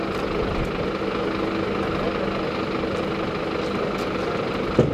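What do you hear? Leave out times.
Steady hum of idling emergency-vehicle engines, with indistinct voices.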